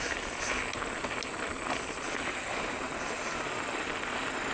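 Mountain bike tyres rolling over a gravel path, a steady noise, with two sharp clicks half a second apart about a second in.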